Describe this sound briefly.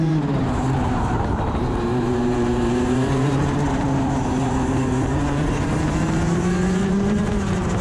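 Rotax DD2 racing kart's 125cc two-stroke single-cylinder engine heard onboard at race pace, its pitch climbing along the straights and falling into the corners again and again, with several sudden steps down and up in pitch.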